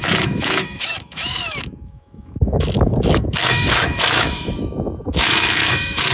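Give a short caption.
Cordless impact driver hammering in repeated short bursts as it backs out the Allen bolts that hold a wheel line's hydraulic drive motor.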